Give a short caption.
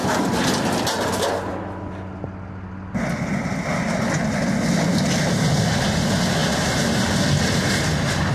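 Heavy machinery engine of an excavator-style grapple material handler running steadily.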